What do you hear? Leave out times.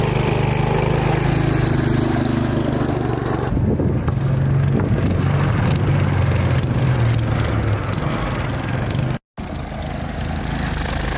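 Small gasoline engine on a homemade shopping-cart go-kart running.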